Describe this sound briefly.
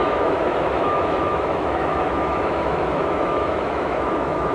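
Boeing 747 freighter's jet engines running as the aircraft flares, touches down and rolls out: a steady roar that eases slightly.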